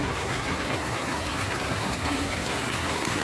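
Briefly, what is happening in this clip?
Steady rain falling on paving and a wet asphalt street.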